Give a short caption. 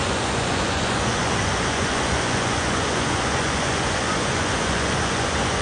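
Tall mountain waterfall: a steady, even rush of falling water.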